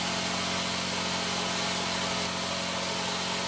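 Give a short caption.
Quincy 5 HP, 60-gallon vertical electric air compressor running steadily, its pump building pressure in the tank on a recovery cycle after the pressure switch kicked it back on.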